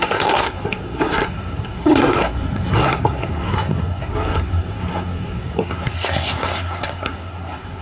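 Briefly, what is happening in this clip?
Mouthful of dry cornstarch crunching as it is chewed.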